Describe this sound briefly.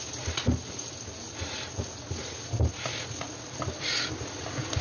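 Stainless steel utensils clinking and scraping: a steel spoon stirring and scraping semolina roasting in ghee in a steel pan, with scattered knocks of steel dishes being handled.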